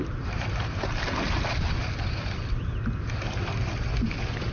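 Outdoor noise on a bass boat: a steady low rumble of wind and water, with a few faint small knocks.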